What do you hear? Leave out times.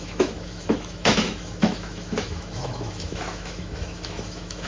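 Senior long-haired dachshund eating soft homemade food from a bowl: wet mouth and lapping noises.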